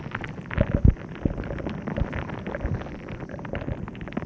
kill van kull staten island
waves hydrophone recording